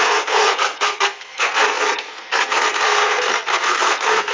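Antique hand-cranked coffee grinder grinding coffee beans: a rapid, gritty crunching and rasping as the crank turns, easing briefly twice in the middle.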